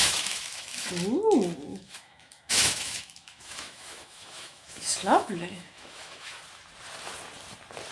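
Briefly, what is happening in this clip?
Packaging rustling and crinkling as a parcel is opened.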